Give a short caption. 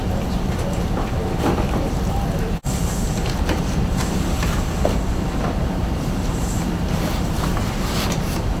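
Steady low room noise in a meeting room, with faint, indistinct murmured voices.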